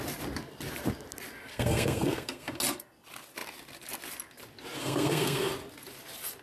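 Steel milk pail being handled: its wire handle rattles and clinks against the pail amid rustling and bumps, with two louder stretches of handling noise about two and five and a half seconds in.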